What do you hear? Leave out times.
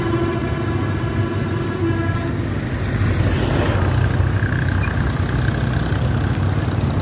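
Steady low outdoor rumble of road traffic and wind.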